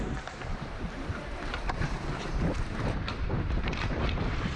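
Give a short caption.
Ice hockey skate blades scraping and carving across the ice, with wind rumble on the body-worn camera's microphone. Sharp clacks of sticks on puck and ice come throughout.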